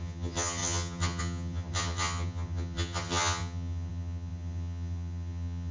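A cat's claws scratching and clicking on a concrete wall: a quick, irregular run of about a dozen sharp scrapes over three seconds, stopping about three and a half seconds in, after which only a low steady rumble remains.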